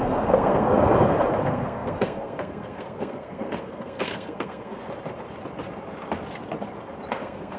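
Passenger train rolling on the rails. The noise swells loudest about half a second in, then settles into a steadier rumble with irregular clicks of the wheels over the rail joints.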